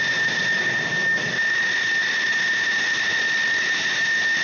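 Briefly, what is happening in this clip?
F-16 Fighting Falcon turbofan engines running at taxi power: a loud, steady, high-pitched whine over a rushing hiss.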